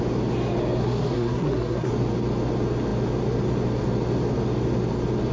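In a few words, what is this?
machine hum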